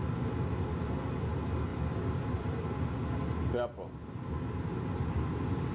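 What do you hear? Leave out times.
Two eggs frying in a nonstick skillet, a steady sizzle.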